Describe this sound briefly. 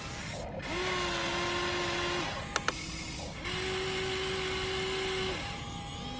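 Electric motors of a Huina RC excavator whining in a series of short runs as the boom, arm and bucket move. Each run starts and stops abruptly, its pitch rising and falling.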